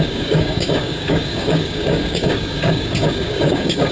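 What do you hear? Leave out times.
Pannier tank steam locomotive running, heard from the front of the engine: a fast, even rhythm of beats over a steady hiss.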